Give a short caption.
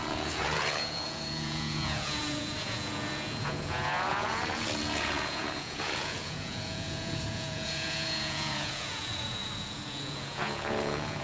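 Align T-REX 700E electric RC helicopter flying aerobatics overhead.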